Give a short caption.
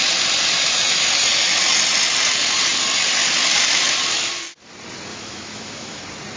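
Hand-held angle grinder with an abrasive disc buffing the rubber of a truck tyre casing: a loud, steady, high grinding noise. It breaks off abruptly a few times, with a quieter steady workshop noise before and after the loudest stretch.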